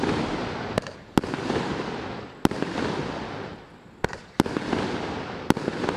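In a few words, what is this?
fireworks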